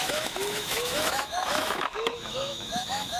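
Canada geese honking, short calls two or three a second at several pitches, some overlapping, over the crackle of dry cornstalks being handled.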